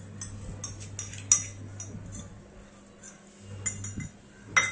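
Stainless steel cup and bowl clinking as yogurt is emptied onto marinating chicken: scattered light metallic clinks and taps, with a sharper pair near the end, over a steady low hum.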